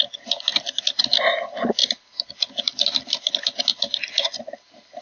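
Computer keyboard typing a short phrase: quick keystrokes in two runs with a brief pause in the middle.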